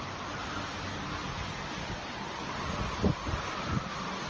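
Hurricane wind blowing hard and steadily, buffeting the microphone, with two heavier gusts thumping on it about three and four seconds in.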